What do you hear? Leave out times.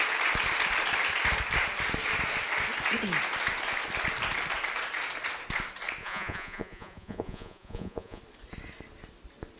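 An audience applauding steadily for a long time.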